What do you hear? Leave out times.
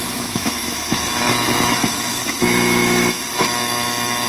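Sony CFD-V17 boombox radio being tuned across the dial through its own speakers.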